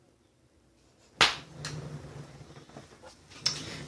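A sharp knock about one and a half seconds in, then rustling and shuffling as a person shifts position on a bed close to the microphone, with another smaller knock near the end.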